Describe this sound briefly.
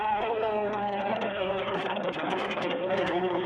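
Yamaha Jog RR scooter's two-stroke engine, fitted with a Hebo Manston kit, revving hard. It blips, dips.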